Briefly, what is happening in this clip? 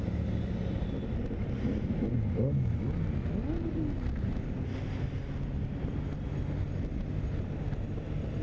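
Motorcycle engine running at cruising speed under road and wind noise, heard from the bike itself.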